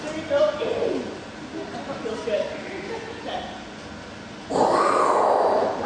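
A woman imitating an animal call into a microphone: a loud, rough, noisy cry that starts suddenly near the end, after a quieter stretch.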